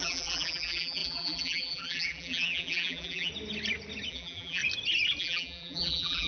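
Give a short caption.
A flock of caged budgerigars chattering without pause: dense chirps, squawks and warbles.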